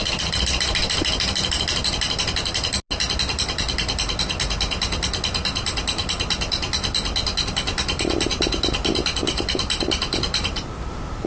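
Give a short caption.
Model thermoacoustic heat engine running under an alcohol flame: its piston, crank and aluminium flywheel make a fast, even mechanical clatter.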